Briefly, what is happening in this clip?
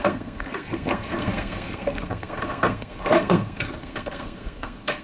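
Scattered clicks, taps and knocks of hands and a hand tool working on a black metal open-air mining-rig frame during disassembly.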